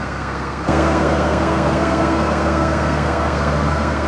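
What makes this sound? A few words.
tractor engine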